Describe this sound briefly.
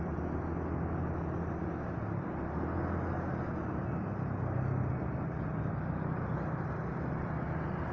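Motorcycle engine running while riding, with steady wind and road noise.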